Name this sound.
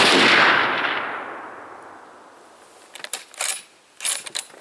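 rifle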